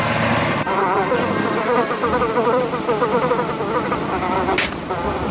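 A buzzing insect, like a fly, its pitch wavering up and down. There is a sharp snap about four and a half seconds in and a few short hissing bursts near the end.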